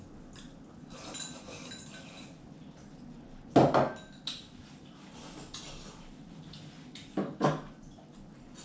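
Chopsticks and spoons clinking and tapping against ceramic bowls as people eat, with two louder knocks, about three and a half seconds in and near the end.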